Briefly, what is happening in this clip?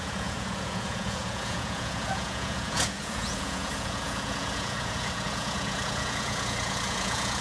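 Diesel engines of European race trucks idling, a steady low running sound.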